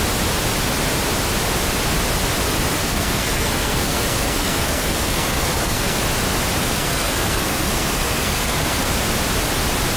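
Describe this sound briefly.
Recorded pink noise played back, captured through Midas Pro and Behringer XR18 'Midas Designed' mic preamps.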